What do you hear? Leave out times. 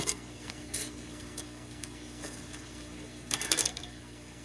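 Crumpled packing paper and cardboard box flaps rustling and crackling as a shipping box is unpacked by hand, with a few sharp knocks and cracks. Underneath runs a steady low hum with water bubbling from an aquarium's air stone.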